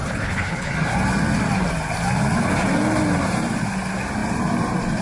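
Mitsubishi L200 pickup's engine revving under load, its pitch rising and falling and peaking about three seconds in, as the truck sits stuck in deep mud and tries to drive out.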